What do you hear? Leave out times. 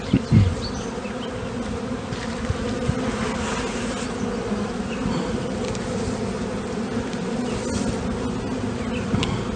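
Honeybee swarm buzzing steadily around and into a nuc box as the bees move in through the entrance.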